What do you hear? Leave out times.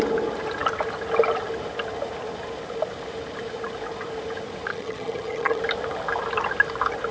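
River water heard underwater through a camera housing: faint scattered clicks and crackles over a steady hum.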